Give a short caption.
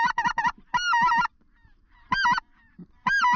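Geese honking.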